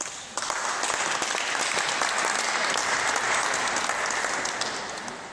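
Crowd applauding: many hands clapping, starting about half a second in and dying away near the end.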